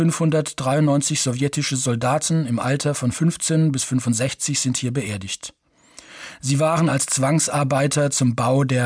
herleshausen - sowjetischer soldatenfriedhof
Produktion: Deutschlandradio Kultur/Norddeutscher Rundfunk 2009
16 August 2009, 22:24